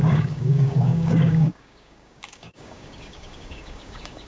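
A lion roaring: low, drawn-out calls that cut off abruptly under two seconds in. This is followed by faint quiet with a rapid, high repeated chirping.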